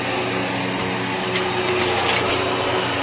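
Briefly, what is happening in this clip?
Kenmore upright vacuum cleaner running on carpet, its steady motor drone shifting slightly in pitch as it is pushed. Scattered sharp crackles of debris being sucked up give the crunch.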